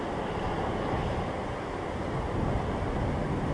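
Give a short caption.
Boeing 747-400 freighter's four General Electric CF6-80C2 turbofans on final approach, landing gear down.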